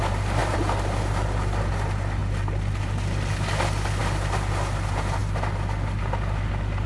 Sint-Annabos, Antwerpen, België - Rivierbank Sint-Anna
[Zoom H4n Pro] Water pipe discharging water into the Schelde, boat passing by.